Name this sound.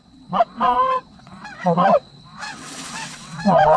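goose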